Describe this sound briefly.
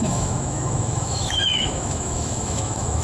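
Insects shrilling in one steady high tone over a low rumble of outdoor background noise.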